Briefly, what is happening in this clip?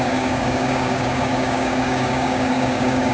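Steady electric fan or motor hum: a constant low drone with an even hiss, unchanging throughout.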